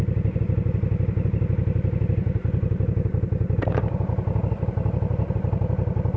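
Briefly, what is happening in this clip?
Hyosung GV650's 650 cc V-twin engine running just after being started.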